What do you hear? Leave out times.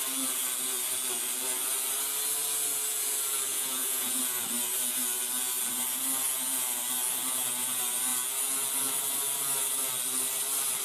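Chicago Electric angle grinder with a flap disc grinding body filler off a car roof: a steady motor whine that sags and recovers as the disc is pressed, over a loud abrasive hiss.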